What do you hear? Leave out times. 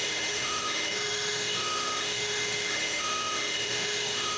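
Romaxx CNC router spindle running with an end mill cutting a circular pocket in very hard lignum vitae: a steady machine whine with several fixed tones over a constant cutting hiss.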